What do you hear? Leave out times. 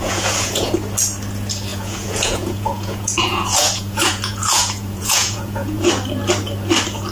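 A person chewing and biting food close to the microphone.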